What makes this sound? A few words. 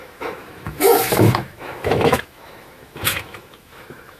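dog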